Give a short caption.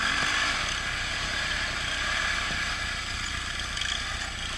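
ATV (four-wheeler) engine running while riding a dirt trail, its pitch rising and falling a few times with the throttle, with occasional rattles and knocks from the ride over bumps.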